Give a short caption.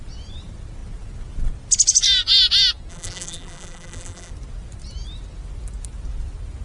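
Wild songbirds calling.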